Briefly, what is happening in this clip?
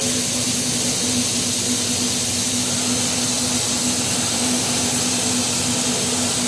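Steady hiss with a low hum from a running industrial robot work cell.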